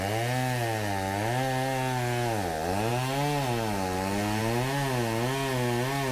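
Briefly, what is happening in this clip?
Chainsaw cutting through a coconut palm trunk.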